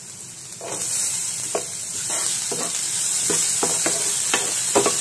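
Diced potato, onion and garlic sizzling as they fry in a pan, the sizzle growing louder about a second in. A metal spoon stirs them, scraping and knocking against the pan in a string of short strokes.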